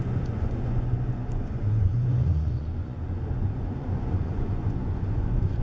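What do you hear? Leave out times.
Car driving along a city street, heard from inside the cabin: a steady low rumble of engine and tyre noise.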